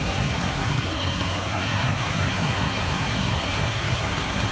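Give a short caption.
Dodge Ram pickup's Cummins diesel engine idling steadily on a chassis dyno.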